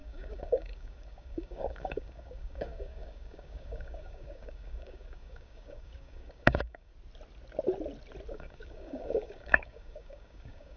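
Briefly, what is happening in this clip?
Muffled underwater noise heard through a camera's waterproof housing.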